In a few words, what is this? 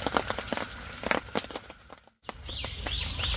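rain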